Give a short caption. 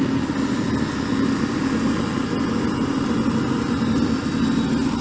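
Washing machine motor belt-driving a small centrifugal water pump, running with a steady hum.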